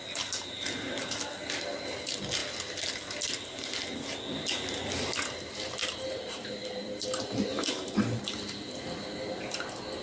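A person chewing puri and fried potatoes close to the microphone, with irregular sharp mouth clicks and smacks.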